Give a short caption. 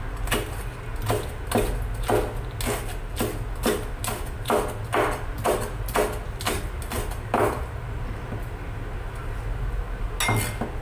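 Kitchen knife chopping food finely on a cutting board.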